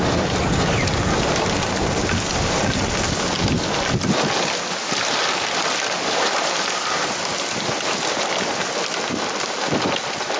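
Heavy rain pelting the vehicle in the strong rear-flank downdraft of a tornadic supercell, a dense hiss with many drops tapping. A low rumble underneath fades out about four and a half seconds in.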